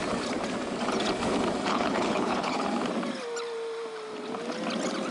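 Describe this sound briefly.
Dirt bike engine running steadily under a rush of wind noise.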